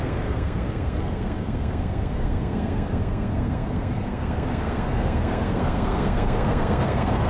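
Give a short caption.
Surf breaking on a sea beach with wind buffeting the microphone.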